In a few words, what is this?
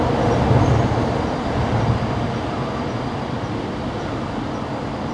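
traffic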